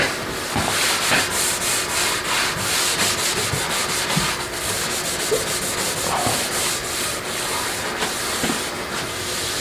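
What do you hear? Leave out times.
Cloth rubbing boiled linseed oil into stripped bare wood of a piano part: a steady hiss of repeated back-and-forth strokes.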